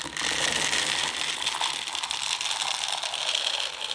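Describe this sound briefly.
Small round pie weights poured into a parchment-lined tart tin: a dense, continuous rattle of many beads clattering against each other and onto the paper.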